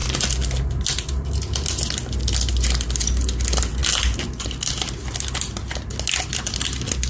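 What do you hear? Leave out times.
Foil wrapper of a Pokémon card booster pack crinkling and tearing as it is opened by hand, a rapid, irregular crackle.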